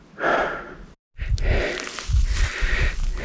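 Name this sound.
breathing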